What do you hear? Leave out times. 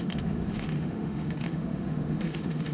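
Steady wind noise on the camera microphone, with scattered small clicks and rattles as a clear plastic lure box and a lure are handled.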